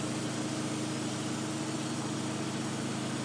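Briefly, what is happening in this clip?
Wood-Mizer LT15 Wide band sawmill running steadily, its band blade cutting through a large white oak log with an even, unchanging drone.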